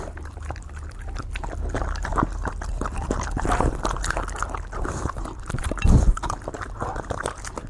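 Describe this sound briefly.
Two dogs eating stir-fried quail eggs in sweet-sour tamarind sauce off plates, heard close up: wet smacking, licking and chewing.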